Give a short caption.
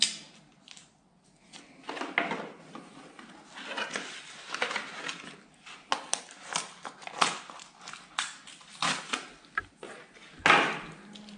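Hand work on a snowmobile ski's carbide runner hardware: small metal nuts and parts clicking and scraping, mixed with crinkling of paper packaging, in irregular handling noises.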